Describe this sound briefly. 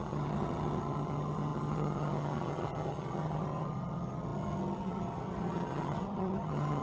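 Race car engine heard from inside the stripped, roll-caged cabin, running hard at speed; its pitch climbs and drops over and over as it is worked up through the revs and shifted, with steady road and wind noise underneath.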